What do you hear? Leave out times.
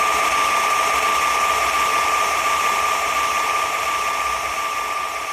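RC truck sound module playing a simulated diesel truck engine idling through its small speaker, over a steady high whine.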